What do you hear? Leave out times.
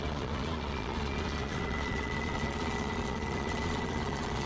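Ram electric air compressor with a 1987-dated pump, running steadily and pumping up its tank, a continuous machine hum.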